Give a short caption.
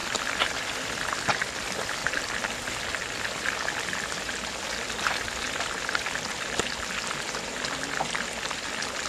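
River fish deep-frying in hot oil: a dense, steady crackle and sizzle of small pops.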